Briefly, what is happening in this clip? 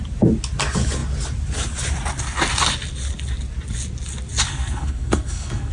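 Tombow white-out being applied to a paper planner page in short scratchy strokes, covering a mistake.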